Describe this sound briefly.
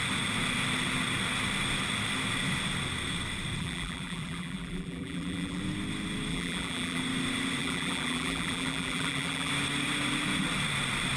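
Lotus Elise S1 111S's Rover K-series four-cylinder engine, running on bioethanol, pulling under load on a climb.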